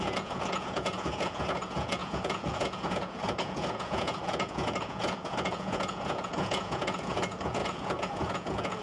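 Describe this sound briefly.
Arrow suspended roller coaster train being pulled up its chain lift hill.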